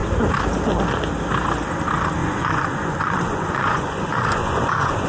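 A horse cantering over sand footing, a soft regular beat of about two strides a second.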